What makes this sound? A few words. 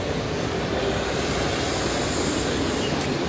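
ambient noise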